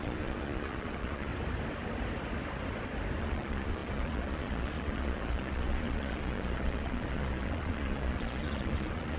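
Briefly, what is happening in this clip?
Steady rushing noise with a gusting low rumble: wind buffeting the microphone over the flow of a shallow stream.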